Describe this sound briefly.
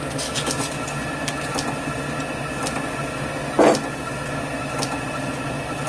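Hex key undoing the cap screw that clamps an aluminium casting to a lathe angle plate, over a steady machine hum.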